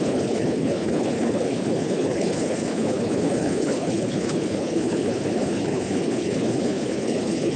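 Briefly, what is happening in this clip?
River water rushing over rocky rapids, a steady even rush that does not change.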